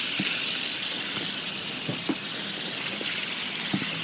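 Fidget spinner spinning against the skin of the neck: a faint, steady hissing whir.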